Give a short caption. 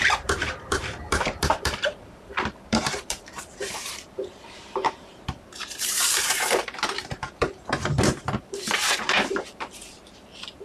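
Paper being handled, rustling and crinkling in short bursts, among many small clicks and taps on a desk.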